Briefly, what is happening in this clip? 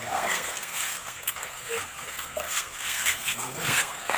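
Irregular sharp knocks and thuds of durians being handled and set down in a truck's wooden cargo box, with voices around.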